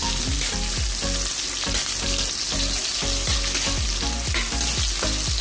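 Chopped onion and garlic sizzling in hot oil in a wok, being sautéed, with a metal spatula scraping and knocking against the pan again and again as it stirs.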